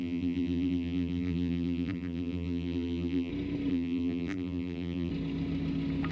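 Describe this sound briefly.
Farmall Super A tractor's small four-cylinder gasoline engine running steadily.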